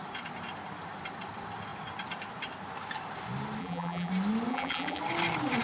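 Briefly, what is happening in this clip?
Hand scraper and file strokes on metal, cleaning out the centre slot of a cast fly cutter body held in a vise.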